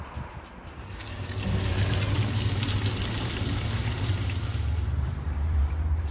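Food sizzling as it fries in a pan, the hiss building about a second in, over a low steady hum.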